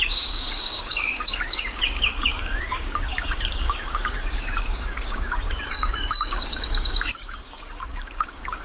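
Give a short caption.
Looped recording of birdsong: several birds chirping and trilling.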